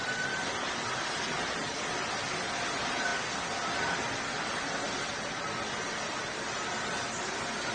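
Steady, even machinery noise of a roll-fed film-processing machine running, white plastic film feeding over its rollers, with faint brief high tones now and then.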